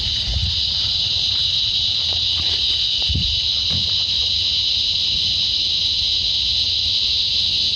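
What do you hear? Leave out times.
Steady high-pitched drone of a chorus of insects, even and unbroken, with a couple of brief soft knocks.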